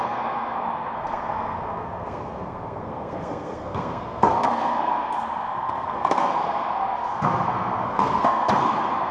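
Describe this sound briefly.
Racquetball rally: the rubber ball smacked by racquets and rebounding off the court walls and floor, each hit ringing with echo in the enclosed court.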